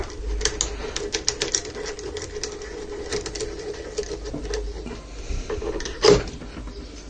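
Small steel tooling being handled and slid into the tailstock of a small cast prayer-bead lathe: a string of light metallic clicks and taps, with one louder clack near the end, over a faint steady hum.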